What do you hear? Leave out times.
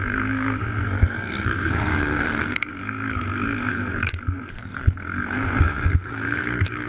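A race ATV's engine running hard at speed, heard from on board the quad.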